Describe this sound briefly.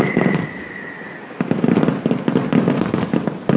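Grand finale of an aerial fireworks display: a dense, rapid barrage of shell bursts and bangs.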